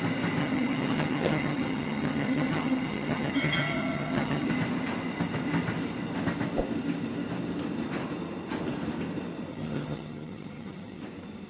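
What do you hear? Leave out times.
Train of sulphuric acid tank wagons rolling past on narrow-gauge track, a steady rumble with the wheels clicking over the rail joints.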